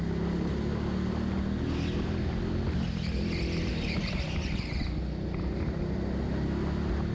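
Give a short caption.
Go-kart engine running on track, its revs repeatedly climbing and dropping as it accelerates and slows.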